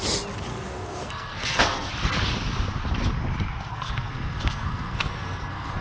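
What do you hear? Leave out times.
Steady low rumble of road traffic passing over a concrete bridge overhead.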